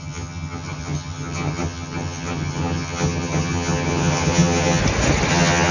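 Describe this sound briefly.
Steam locomotive 75 1118 running along the track towards the listener, a heavy rumble that grows steadily louder as it comes closer.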